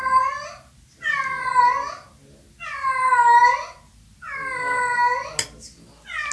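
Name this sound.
cat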